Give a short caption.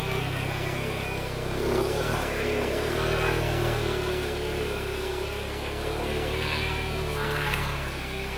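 Engine of an all-wheel-drive off-road motorcycle running under load as it is ridden, its pitch holding fairly steady with small rises and dips.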